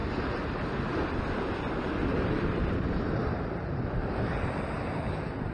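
Sea surf washing against a rock ledge: a steady rush of noise, with wind on the microphone.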